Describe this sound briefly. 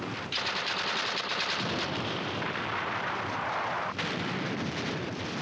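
Battle sounds: continuous heavy gunfire, rapid shots running together into a steady din.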